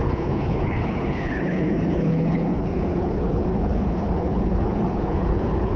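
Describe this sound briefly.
Go-kart engine running steadily at speed.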